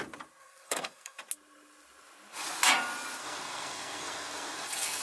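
A few sharp clicks and knocks as the camper's roof vent is worked by hand. About two and a half seconds in, a steady rushing hiss starts with a click and keeps going, a little louder near the end.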